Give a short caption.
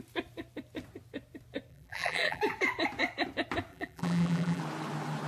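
A person laughing hard in quick, rapid pulses.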